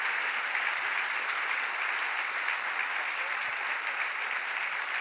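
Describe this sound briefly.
A large seated audience applauding steadily, a dense patter of many hands clapping.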